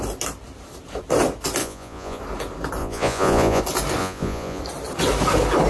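Rustling of a leather shearling jacket as it is put on and adjusted, with light clicks of its metal buckle and zipper hardware.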